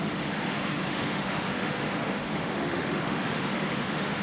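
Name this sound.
ship engine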